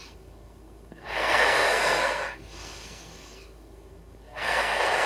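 A woman breathing out audibly twice, two slow exhales each about a second and a half long and roughly three seconds apart.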